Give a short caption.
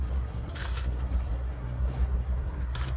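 Outdoor crowd and street ambience with a steady low traffic rumble and scattered faint clicks.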